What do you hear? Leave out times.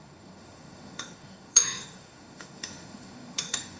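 Metal spoon and fork clinking against a ceramic rice bowl: about nine separate sharp clinks with a short ring.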